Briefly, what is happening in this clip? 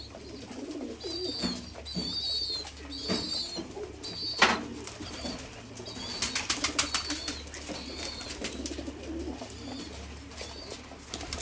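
A flock of domestic pigeons cooing steadily, with wing flaps and runs of short, high chirps.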